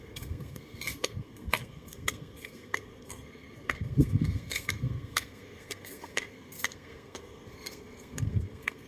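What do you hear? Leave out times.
Footsteps on paving stones: sandals clicking and scuffing in an irregular patter, with a few dull low thumps.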